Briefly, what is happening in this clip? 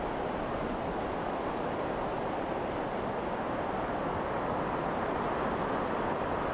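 Surf breaking on a shallow sandy shore.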